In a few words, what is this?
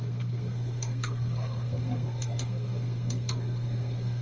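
touchpad button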